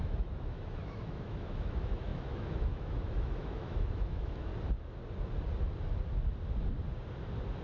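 Ocean surf breaking on the beach under a typhoon swell: a continuous wash of waves, with wind rumbling on the microphone.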